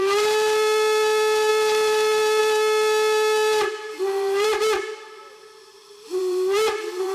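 A steam whistle blows a single steady note with strong overtones. The first long blast lasts about four seconds, then a few short choppy toots follow. After a pause of about a second, a second blast starts and holds steady.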